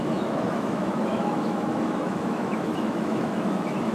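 Bakushin Susanow metal Beyblade spinning on its ball performance tip in a plastic stadium: a steady, even whirring hiss, with the top still spinning strongly late in a long stamina test spin.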